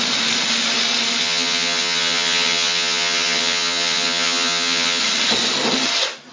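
Cordless drill with a 7mm bit running at a steady speed, boring out a hole in a thin, brittle plastic novelty hockey mask. It stops abruptly about six seconds in.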